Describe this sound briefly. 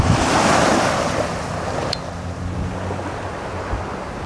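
Sea waves washing in.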